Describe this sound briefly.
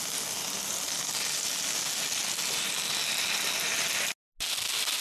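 Oil and butter sizzling in a hot frying pan. Through a quieter middle stretch there are a few sharp clicks.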